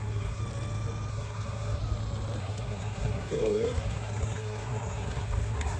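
Electric motor and gear whine of an Axial SCX10 III Early Bronco RC crawler as it drives slowly over a dirt trail, the faint whine wavering in pitch with the throttle. A brief louder tone comes near three and a half seconds in.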